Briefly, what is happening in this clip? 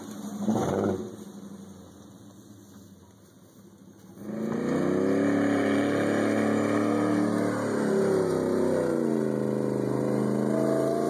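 Lifted GMC 2500HD pickup's 6.0-litre Vortec V8 revving under throttle as it drives off-road, the engine note rising and falling again and again.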